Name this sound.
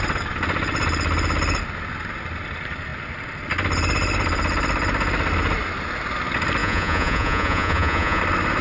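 kart engine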